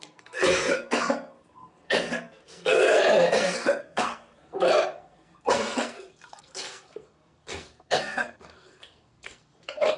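A young man retching and gagging over a toilet, about ten harsh heaves roughly a second apart, with one longer, drawn-out heave about two and a half seconds in. It is the stomach upset from eating an extremely hot Carolina Reaper chip.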